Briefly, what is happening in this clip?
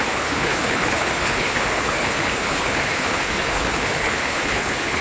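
Steady, even rushing hiss of wind through coconut palms as a rainstorm gathers.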